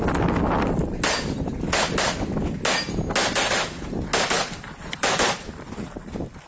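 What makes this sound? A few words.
pistol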